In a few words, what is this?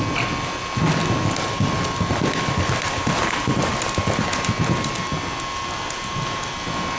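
horse hooves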